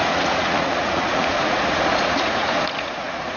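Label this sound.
stream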